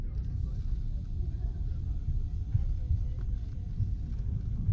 inside interregio train, next stop unna, afternoon, fahrgeräusche, stimmen der reisenden, bahnhofsansage des zugbegleiters
soundmap nrw:
social ambiences, topographic field recordings
12 August 2008, ~13:00